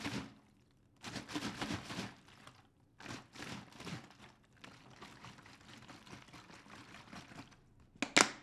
Sound effects > Objects / House appliances
Plastic bottle small amount of water, open close cap,pickup, shake light/medium/hard, slide, squeeze
Opening plastic bottle cap, shaking it medium/light/hard, delayed shake, spinning lower half, squeeze, sliding on fabric(mousepad). Recorded from 10-30cm away from the microphone(slide motion) with a XLR MV7.
bottle, pickup, plastic, plastic-bottle, shake, slide, water